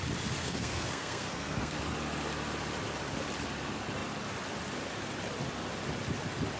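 Steady rushing of water thrown up by a motor scooter's tyres riding through flood water on the street, with a faint low engine hum. It is louder at the very start, as another scooter passes close by, spraying water.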